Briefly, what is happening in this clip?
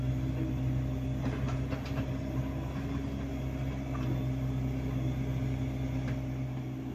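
Hyundai R80-7 mini excavator's diesel engine running steadily as it digs, with a few sharp knocks of the bucket and stones.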